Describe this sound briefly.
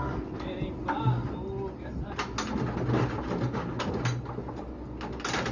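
A weaned calf bawling in a cattle squeeze chute.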